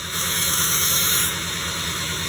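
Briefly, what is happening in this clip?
Belt grinder running with a steady hum while an Kh12MF steel knife blade is pressed to the moving belt pass after pass to sharpen the edge.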